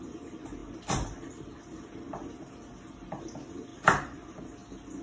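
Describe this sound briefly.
Chef's knife chopping through carrot sticks onto a wooden cutting board.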